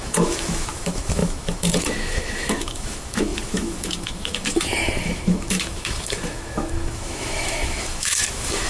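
Scattered light clicks, taps and rustles of hands handling a motorcycle fuel tank's filler cap and the parts around it, with one brief louder scrape about eight seconds in.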